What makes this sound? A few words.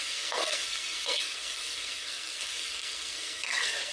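stir-frying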